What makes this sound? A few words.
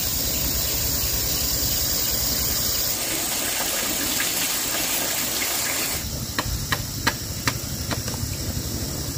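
rain, hand tools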